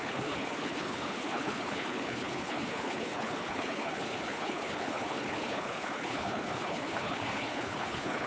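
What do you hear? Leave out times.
Heavy tropical rain falling steadily, a dense even hiss, with water streaming off the edge of a metal roof awning.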